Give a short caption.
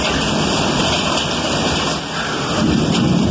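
Thunderstorm: steady rain with long, rolling rumbles of thunder.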